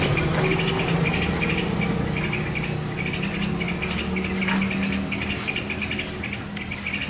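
Insects chirping in repeated short pulsed trills, over a low steady hum.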